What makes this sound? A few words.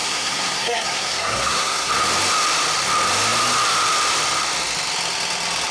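car engine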